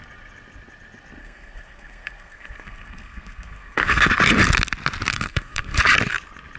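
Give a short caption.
Underwater sound picked up by a camera during a freedive: a steady high whine.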